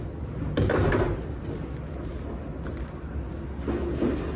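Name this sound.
espresso machine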